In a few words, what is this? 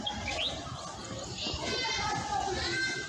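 children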